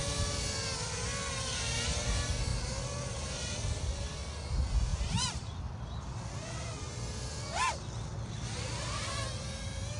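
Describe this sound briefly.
Small 3-inch FPV quadcopter on 1105 6000KV brushless motors and a 3S battery flying acro: a high, buzzing whine of motors and props that glides up and down with the throttle, with several quick sharp rises as it punches out and swoops past.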